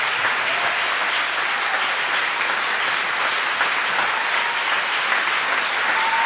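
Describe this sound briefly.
Concert-hall audience applauding steadily.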